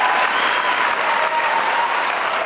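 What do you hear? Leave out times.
Audience applauding and cheering a performer onto the stage, with a few shouts rising above the clapping.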